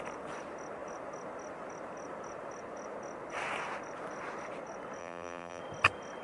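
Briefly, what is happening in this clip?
Night insects chirping steadily, crickets among them, with a high chirp pulsing at an even rate. A few sharp clicks cut through.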